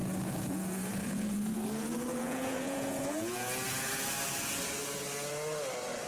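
Mazda RX-8 drag car's engine at full throttle as it launches and accelerates down the strip. The pitch climbs steadily, with two sharp steps up, the second near the end.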